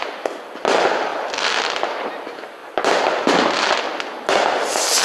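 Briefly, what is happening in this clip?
New Year's Eve fireworks: firecrackers and rockets going off in a dense, continuous barrage of overlapping bangs and crackles, some close and some far off.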